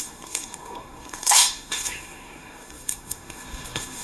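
Trading cards in plastic sleeves and top loaders being handled and gathered on a table: faint scattered clicks and rustles, with one sharp, much louder click about one and a half seconds in.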